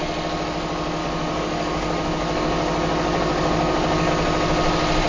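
Subaru Legacy's flat-four boxer engine idling steadily, growing slightly louder toward the end.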